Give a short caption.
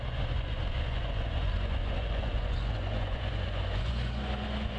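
John Deere 2020 tractor's four-cylinder gasoline engine running as the loader tractor drives.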